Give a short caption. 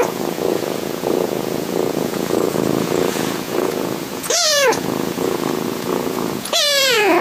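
Manx kitten purring softly and steadily, broken by three high-pitched meows that each fall in pitch.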